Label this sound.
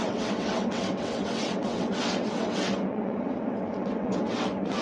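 wood rubbing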